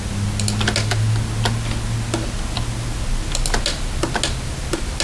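Irregular clicking of a computer keyboard and mouse, a dozen or so separate clicks with a small flurry about three and a half seconds in, over a steady low hum.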